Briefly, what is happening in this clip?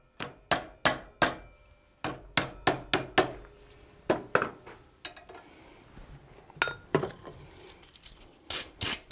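Hammer blows on a hot forged ram's head held in a vise, straightening it.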